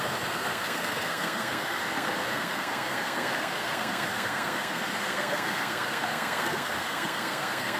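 Fast rocky stream rushing and splashing through white-water chutes between large boulders, a steady, unbroken rush of water.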